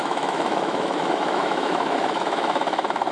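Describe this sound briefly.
Sikorsky UH-60A Black Hawk helicopter hovering close overhead, its rotor beating and twin turboshaft engines running, loud and steady, while it dips its slung water bucket into the pond and lifts it out full.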